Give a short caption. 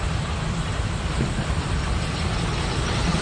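Steam locomotive with a goods train approaching and passing close by.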